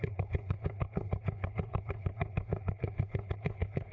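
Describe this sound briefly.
A motor running with a fast, even ticking over a steady low hum, heard underwater.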